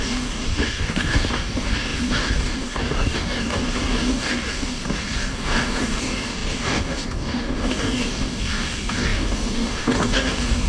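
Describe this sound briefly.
Mountain bike rolling fast along a dirt singletrack: knobby tyre noise with a steady hum, and the bike's rattles and knocks over bumps.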